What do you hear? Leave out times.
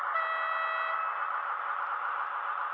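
Sound decoder of a Roco model SNCF X 2800 diesel railcar playing its running diesel engine sound through the model's small speaker, thin and without bass. Three horn blasts sound over it.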